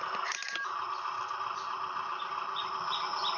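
Electric drive motor and gearbox of a Huina RC dump truck whining steadily as it drives over dirt, with a few sharp clicks about half a second in. Short high bird chirps repeat in the background in the second half.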